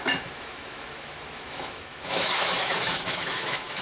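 A cast iron Dutch oven lid clinks down onto the cast iron pot, with a couple of short metallic rings. About two seconds later comes a rough scrape of about a second as the heavy pot is moved off the electric coil burner.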